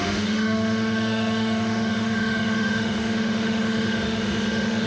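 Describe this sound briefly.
Star Flight TX 1000 ultralight's engine and pusher propeller being started: a few short sputters.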